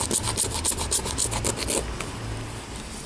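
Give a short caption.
A flint flake scraping and grooving the white blank of a replica Magdalenian harpoon, shaving it down in short strokes.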